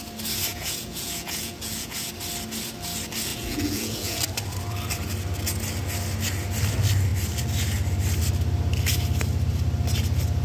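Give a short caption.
Sandpaper rubbing by hand on the small steel parts of an air impact gun's vane motor: quick repeated scratchy strokes, cleaning off the dirt that had the vanes sticking.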